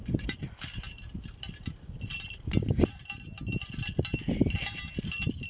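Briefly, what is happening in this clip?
Uneven low gusts, as of wind buffeting the microphone, with light metallic chiming and jingling at a steady high pitch running under them.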